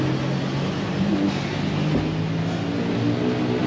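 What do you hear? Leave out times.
Street traffic: car and motorbike engines running and passing close by, a steady hum over road noise.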